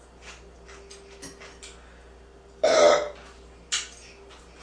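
A person eating loaded fries with a fork: faint clicks and mouth sounds, then one loud burp just under three seconds in, followed by a sharp click about a second later.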